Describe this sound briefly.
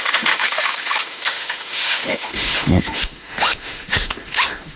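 Handling noise as a hooked climbing perch is lifted from a swamp on a long fishing pole and brought to hand.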